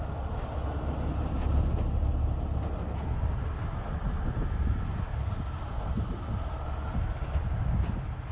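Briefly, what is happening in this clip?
Diesel engine of a Miller Industries Vulcan 950 rotator tow truck running steadily under load, with a steady whine over a deep rumble, as it powers the boom lifting a container.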